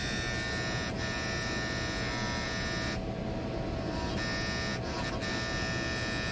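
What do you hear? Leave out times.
Contactor in a Trane air handler's electric heat kit buzzing with a steady hum, which the technician judges to be just noise rather than a faulty contactor.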